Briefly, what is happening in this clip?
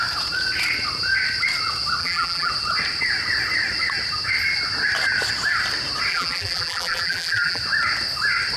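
Forest ambience: birds chirping over and over in quick phrases, over a steady high-pitched insect buzz.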